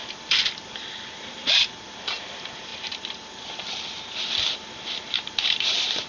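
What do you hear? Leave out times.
Rustling and scraping of silk dupioni fabric being handled and stretched over a wooden frame, in several short soft bursts.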